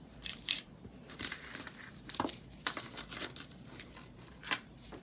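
Jewelry and its bag being handled: faint crinkling and rustling with scattered small clicks.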